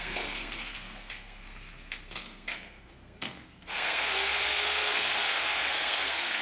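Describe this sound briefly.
Handheld power tool cutting a channel into a plastered wall. It runs steadily.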